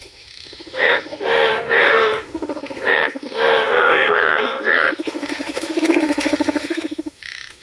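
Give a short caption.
Breeding chorus of male Indian bullfrogs, several frogs giving short, pitched croaks in quick succession.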